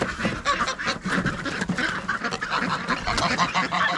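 Domestic ducks and geese quacking and honking together in a dense chorus of short overlapping calls.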